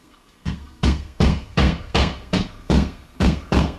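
A quick run of nine sharp knocks, about three a second, starting under a second in and stopping near the end.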